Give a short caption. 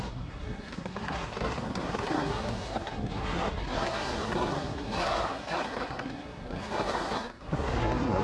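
Wind buffeting the microphone during a ski descent, mixed with the hiss and scrape of skis on packed snow. It swells and fades irregularly with the turns.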